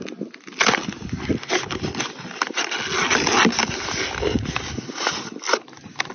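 A cardboard box of Kinder Surprise eggs being torn open and handled: one sharp snap of the card about half a second in, then crinkling and scraping of cardboard and foil-wrapped eggs being lifted out.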